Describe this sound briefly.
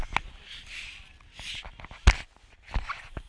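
Irregular knocks and thumps of handling noise on a wearable action camera as a surfboard is handled and carried across the sand.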